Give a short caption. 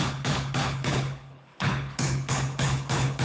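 Hammer driving nails into a wood stud, most likely to mount a blue plastic nail-on electrical box.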